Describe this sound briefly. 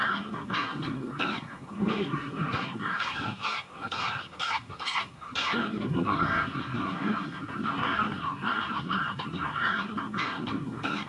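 A flock of greylag geese honking, many faint overlapping calls in a steady chorus.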